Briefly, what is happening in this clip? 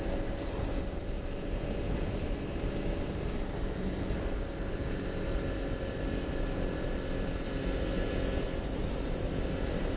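Motorcycle engine running at a steady cruising speed, its note holding even, with wind rushing over the microphone.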